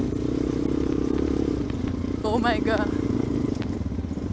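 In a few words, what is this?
dirt bike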